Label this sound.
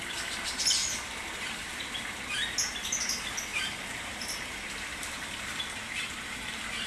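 birds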